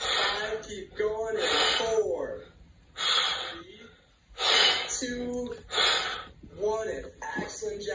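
A man breathing heavily after dumbbell arm exercises: loud, gasping breaths about every second and a half, with some short voiced groans or mutters between them.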